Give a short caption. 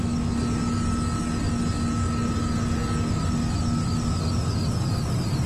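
Kamov Ka-226 helicopter's turbine engines and coaxial rotors running steadily on the ground, a constant rotor rumble with a high turbine whine over it.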